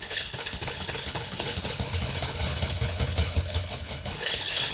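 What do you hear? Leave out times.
Wire whisk beating a thin, liquid cheesecake base in a stainless steel bowl, the wires rapidly scraping and clattering against the metal.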